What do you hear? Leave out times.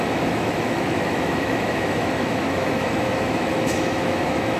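BOBST printing press running steadily: a loud, even mechanical din with faint steady whines in it.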